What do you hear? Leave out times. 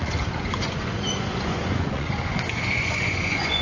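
Motorbike engine running close by.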